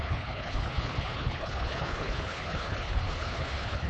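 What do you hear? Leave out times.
Boeing 747-8F freighter's four GEnx turbofan engines running as the jet rolls along the runway: a steady jet-engine noise with a faint hum, over a low rumble of wind on the microphone.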